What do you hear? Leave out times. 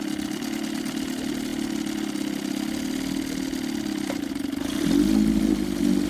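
Old Evinrude 7.5 hp two-stroke twin outboard motor running steadily in a test barrel of water.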